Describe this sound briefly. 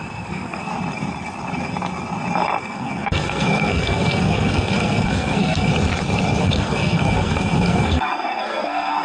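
Stone hand quern grinding barley: the turned upper millstone rubs round on the lower one with a steady rough grinding rumble.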